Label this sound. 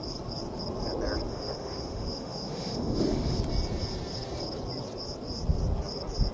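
insect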